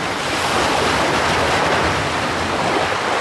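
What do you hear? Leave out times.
Ocean surf breaking and washing up a dark pebble beach.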